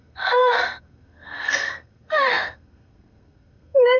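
A woman's three short, breathy, high-pitched gasps of excitement, the last one sliding down in pitch.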